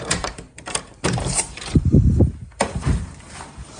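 A run of sharp clicks and knocks with dull thumps between them, as of a door being opened and someone stepping out and walking.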